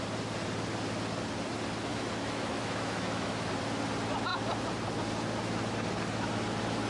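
Rushing, churning water of a powerboat's wake and propeller wash spraying over the stern platform, steady and loud, over the constant low hum of the boat's engine.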